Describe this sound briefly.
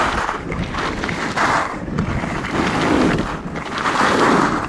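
Skis scraping and carving over packed snow through a run of turns.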